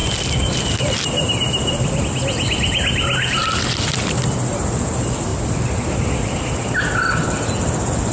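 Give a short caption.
Nature ambience of birds calling.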